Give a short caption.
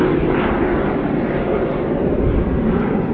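Pilatus PC-21's PT6A turboprop and propeller at take-off power, a loud steady drone whose low hum slowly falls in pitch as it passes.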